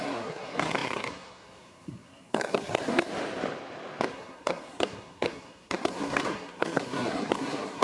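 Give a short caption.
A 20mm multi-shot firework cake (Celtic Fireworks Mother Load) firing in rapid volleys of shots, its tubes launching and bursting overhead in quick succession.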